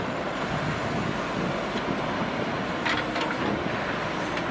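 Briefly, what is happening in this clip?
JCB 3DX backhoe loader's diesel engine running under load as the backhoe digs soil.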